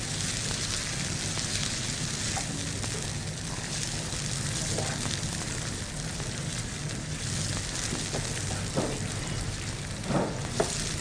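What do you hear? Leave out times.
Grated potato sizzling steadily in a hot nonstick frying pan, stirred with a spatula.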